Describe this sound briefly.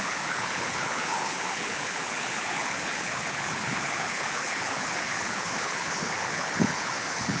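Steady rush of splashing water from a pool fountain.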